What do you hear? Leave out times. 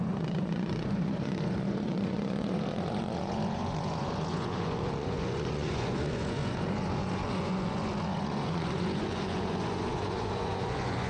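Racing go-kart engine at race pace, heard onboard, its pitch rising and falling in long sweeps several times as the throttle comes on and off through the laps.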